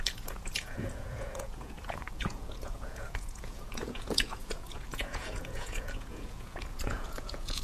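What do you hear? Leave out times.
Close-miked eating of a braised rabbit head in chili oil: chewing and nibbling meat and cartilage off the bone, with wet mouth sounds and many small sharp clicks and crunches throughout.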